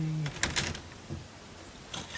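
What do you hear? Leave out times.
A few sharp, separate clicks and taps of thin plywood model-kit pieces being handled.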